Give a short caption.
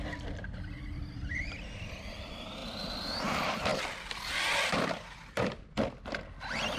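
Electric RC trophy truck on a 3S LiPo, its motor whining up and down in pitch as the throttle is blipped and released, with tyres scrabbling on dirt.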